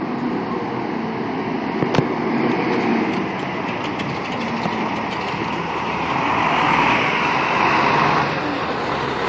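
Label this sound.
fire engine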